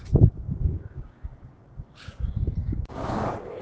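Wind buffeting the camera's microphone in uneven low gusts, with a handling bump about half a second in and a brief rush of noise about three seconds in.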